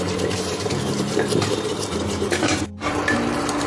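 A spoon stirring and scraping thick mutton korma gravy in a pressure cooker pot as it fries in oil, with small knocks of the spoon against the metal. The sound cuts out briefly about three seconds in.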